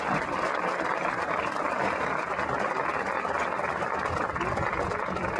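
Crowd in the stands applauding, a dense steady patter of clapping that fades away near the end.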